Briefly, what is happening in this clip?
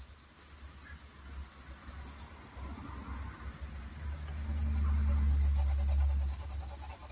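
Graphite pencil shading on drawing paper.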